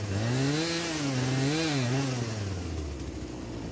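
The 42cc two-stroke engine of a Poulan Pro PP4218A chainsaw revs up and falls back twice, then settles to a steady idle about two and a half seconds in. It is running on a newly fitted carburetor whose high and low mixture screws are being tuned.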